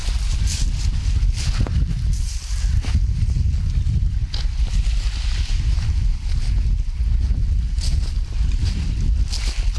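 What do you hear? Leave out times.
A small freshwater stream runs over pebbles into the sea with a steady rush of water.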